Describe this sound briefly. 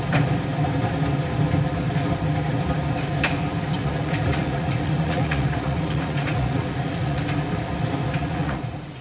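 Miele PT 5136 tumble dryer running a drying cycle: a steady motor-and-drum hum with irregular light clicks.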